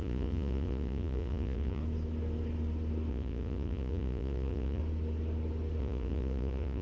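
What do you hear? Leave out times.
Cessna 152's four-cylinder Lycoming engine and propeller running steadily, heard from inside the small cockpit as the plane rolls down the runway. The deep drone holds an even level throughout.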